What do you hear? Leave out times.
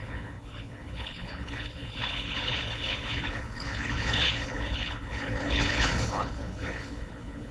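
Outdoor noise on open water around kayaks: a steady low rumble of wind on the microphone, with water sounds and scattered small knocks and scrapes of fishing gear being handled.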